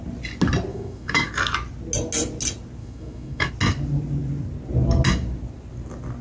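Metal spoon and fork clinking and scraping against a plate while eating, a handful of short, sharp clinks at irregular intervals, the loudest about two and five seconds in.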